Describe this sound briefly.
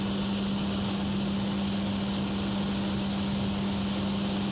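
A 5XQS-5 gravity destoner running while it cleans black pepper.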